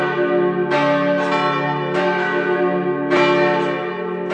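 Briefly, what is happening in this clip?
Church bells of the Pöllauberg pilgrimage church ringing in a full peal.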